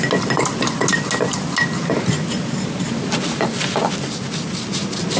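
Light clinks and taps from a hand working a tool in a small pot, some with a brief ring. They come several a second over the first two seconds, then more sparsely.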